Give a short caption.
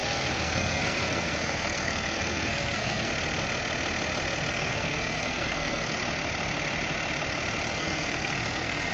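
Farm tractor's diesel engine running steadily close by as the tractor moves off pulling a loaded bale trailer.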